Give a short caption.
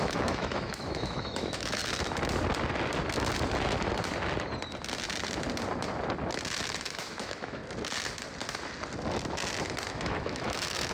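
Many fireworks and firecrackers going off at once: a dense, unbroken run of bangs, pops and crackles.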